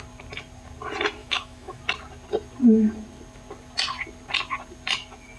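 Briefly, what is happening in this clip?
Close-miked eating: irregular chewing and biting sounds, short wet smacks and clicks with occasional crunches, as a person chews fried shaphale and chow mein.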